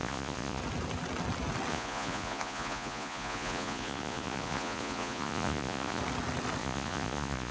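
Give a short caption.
Steady monsoon rain, an even hiss, with wind rumbling on the microphone and a low steady hum underneath.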